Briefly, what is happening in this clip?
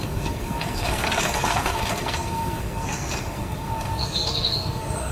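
Songbirds chirping in short, high trilled phrases, about four bursts with gaps between them.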